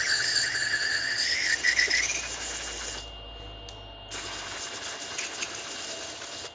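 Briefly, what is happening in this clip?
Aerosol can of Freeze-Off penetrant spraying through its straw nozzle in two long hissing bursts.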